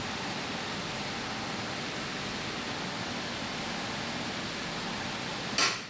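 Steady rushing noise, even and unchanging, like a fan or blowing air, with one sharp knock near the end.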